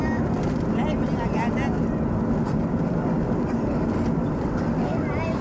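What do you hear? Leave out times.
Engine and road noise of a moving passenger vehicle heard from inside by an open window: a steady low rumble and drone with rushing air, holding an even level throughout.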